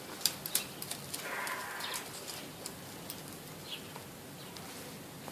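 Light, scattered clicks and taps on a stone balcony ledge as a hooded crow hops about close to a dog, with a soft rasping sound lasting under a second about one and a half seconds in.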